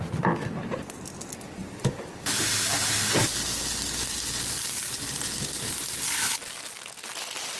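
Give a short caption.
A knife slicing a mushroom on a wooden cutting board, with sharp taps and scrapes.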